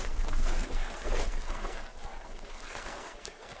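Shallow river water sloshing and splashing around the legs of someone wading, with a low rumble on the microphone during the first second and a half.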